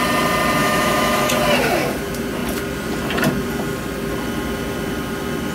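GoVideo VR4940 VCR deck fast-forwarding a VHS tape, a faint steady whir of the reel motor. Just before one and a half seconds in, a small click and the whir slides down in pitch and fades as the transport spins down, with another faint mechanical click a couple of seconds later.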